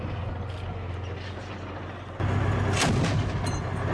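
Tracked armoured vehicles' engines rumbling steadily, with a single sharp shot about three seconds in.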